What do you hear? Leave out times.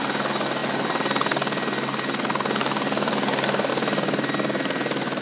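Airbus Helicopters H145 D3, a five-bladed twin-turbine helicopter, in flight after takeoff: a steady rotor and engine sound with a thin high whine.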